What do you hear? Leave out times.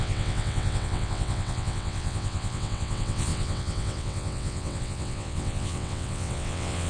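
Yamaha Mio M3 125 scooter's single-cylinder four-stroke engine idling steadily after a connecting-rod replacement, running smoothly now that the worn, loose connecting rod that caused the trouble is gone.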